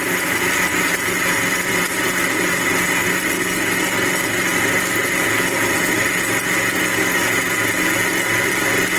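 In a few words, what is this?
milling machine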